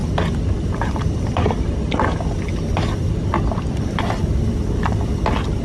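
A metal utensil clinking against the side of a stainless steel pot as boiling spaghetti is stirred. There is a sharp tap roughly every half second, unevenly spaced, over a steady low rush.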